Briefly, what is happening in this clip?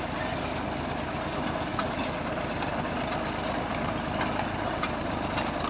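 1964 Massey Ferguson 35 tractor engine running steadily as it pulls a mounted plough through the ground, with occasional sharp knocks and rattles.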